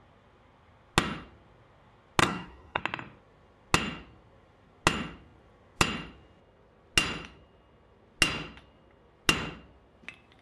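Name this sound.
hammer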